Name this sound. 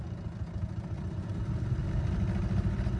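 boat motor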